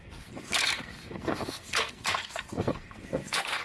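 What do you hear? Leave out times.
A hardwood pallet being broken apart with a hammer.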